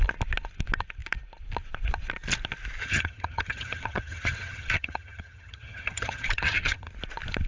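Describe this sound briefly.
Dense crackling, clicking and scraping right at a dog-mounted action camera as the dog moves through dry leaf litter and undergrowth, twigs and leaves rubbing against the camera.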